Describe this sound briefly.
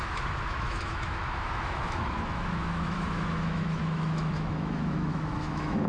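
Road traffic heard from a moving bicycle: a steady low rumble of wind and road noise, with motor vehicles passing and engine hums coming and going.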